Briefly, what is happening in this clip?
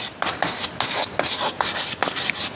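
Chalk writing on a blackboard: faint, irregular taps and short scratches as a word is chalked out.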